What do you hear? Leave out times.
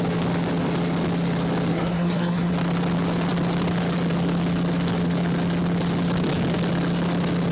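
Gyrocopter's engine and propeller droning steadily in flight, holding one low pitch, over a loud rushing noise of air.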